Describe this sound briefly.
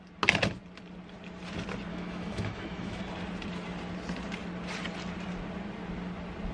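Cardboard shipping box being opened: packing tape slit with a knife and the cardboard flaps pulled back.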